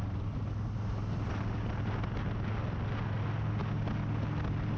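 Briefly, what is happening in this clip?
Honda Shadow cruiser's V-twin engine under way.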